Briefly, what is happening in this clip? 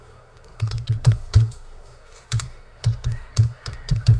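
Typing on a computer keyboard: a few light keystrokes.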